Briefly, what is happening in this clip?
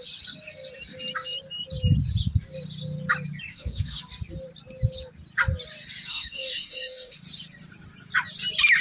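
Grey francolin (the Indian grey partridge, teetar) calling.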